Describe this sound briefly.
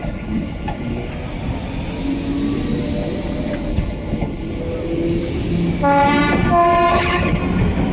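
Merseyrail electric train running on the track with a steady low rumble.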